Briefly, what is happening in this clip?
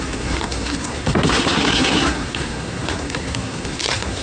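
Reformed gym chalk, calcium and magnesium chalk mixed with cornstarch, squeezed and crumbled by hand in loose powder: dry crackling and crunching of breaking chunks.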